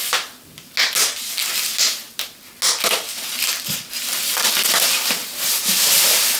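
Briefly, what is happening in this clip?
Protective packaging crinkling and rustling as it is pulled off a model jet's wing.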